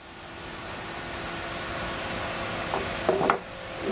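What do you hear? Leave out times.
Aluminium mold inserts being handled and seated in a thermoforming mold plate.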